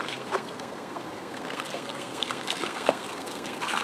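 Small irregular splashes, drips and trickling of water at the water's edge.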